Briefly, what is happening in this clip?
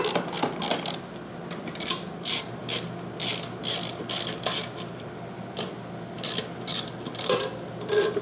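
Hand socket ratchet clicking in quick runs with short pauses, as the bolts fastening the seal plate to the pool pump motor are snugged up.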